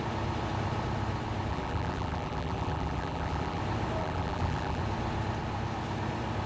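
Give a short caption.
Heavy diesel engine idling steadily.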